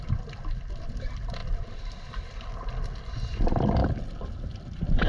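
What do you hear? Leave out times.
Sea water splashing and gurgling, broken by several sharp knocks or splashes.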